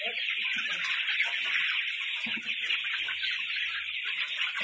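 A large flock of young Misri chickens calling all at once: a dense, unbroken chatter with scattered single calls and scuffles.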